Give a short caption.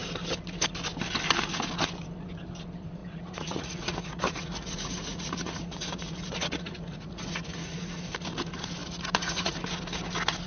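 Hand sanding: a sheet of sandpaper rubbed back and forth over the worn wooden handle of an antique paint scraper, in runs of strokes with a couple of short pauses.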